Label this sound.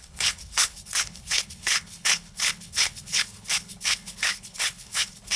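salt grinder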